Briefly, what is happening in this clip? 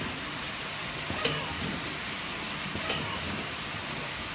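Automatic bottle filling machine and its conveyor running: a steady mechanical hum and rattle.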